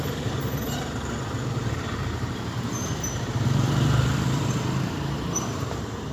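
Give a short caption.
Small pickup truck driving on a road.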